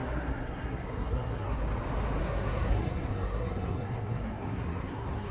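Highway traffic heard from the roadside, with a bus and motorcycles coming past: a steady, loud rush with a deep low rumble.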